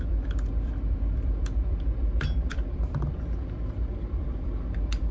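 Scattered light clicks and taps of a small screwdriver and metal parts against a CZ P-07's polymer frame as the magazine release pin is worked out. The sharpest click comes a little under two and a half seconds in.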